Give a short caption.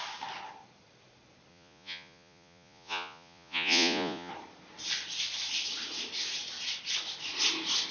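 Rustling and rubbing from hands handling something.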